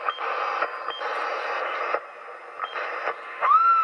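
Sharp CB-2460 CB radio receiving AM through its speaker: bursts of static hiss that cut in and out as transmissions key up and drop, several opening with a short high beep. Near the end a whistling tone rises and holds.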